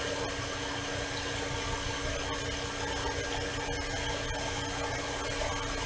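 Steady background hum and hiss from an unseen appliance, with a few faint clicks and rustles of a paper sticker sheet being handled.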